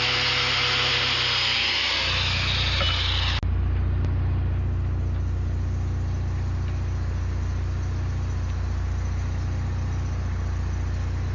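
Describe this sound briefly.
Engine running steadily, a low even hum whose tone shifts at edits.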